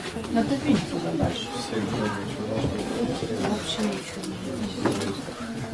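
Several people talking at once: indistinct, overlapping chatter of a small gathering.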